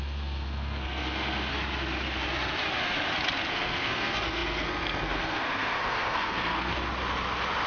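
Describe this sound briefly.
Fire truck engine running.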